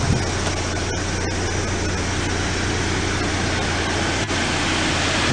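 Steady low mechanical hum under a broad, even hiss.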